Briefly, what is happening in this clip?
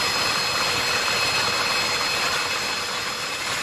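Steady engine noise of the aircraft the footage is shot from.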